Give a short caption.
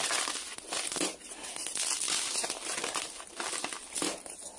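Blocks of dyed gym chalk crushed and crumbled by hand.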